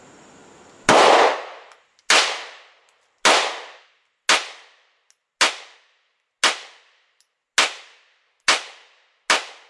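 A Polymer 80 Glock 19 build, a 9mm pistol, fired in steady slow fire: about ten sharp shots, roughly one a second, each with a short ringing tail. The shots come a little faster near the end.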